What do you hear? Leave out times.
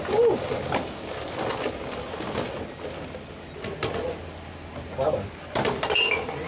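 A mixed soft drink being dipped out of a large plastic jar with a mug and poured into a glass. There is liquid splashing, and the mug and glass click and knock against the jar and the table a few times.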